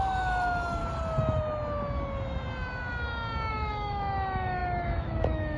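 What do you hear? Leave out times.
Fire engine siren wailing as the truck approaches and passes.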